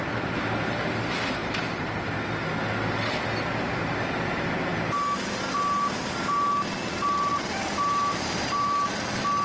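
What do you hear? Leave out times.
Heavy construction machinery, including a Case skid steer loader and a street sweeper truck, running steadily.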